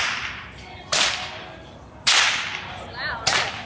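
A whip cracked four times, roughly once every second or so. Each sharp crack is followed by a short fading tail.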